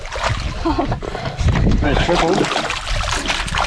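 Hooked barramundi thrashing and splashing at the surface beside the boat, with one louder sharp hit just under two seconds in.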